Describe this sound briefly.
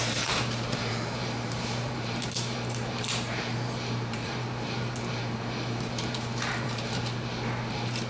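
Fingers handling the opened tablet's parts and wiring.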